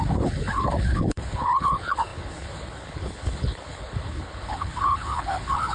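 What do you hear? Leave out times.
Australian magpie calling in short, broken phrases.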